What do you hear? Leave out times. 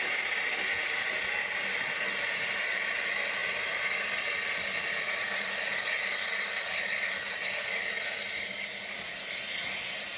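Manning Wardle-type 2-6-2T narrow-gauge steam locomotive hissing steam steadily as it moves slowly.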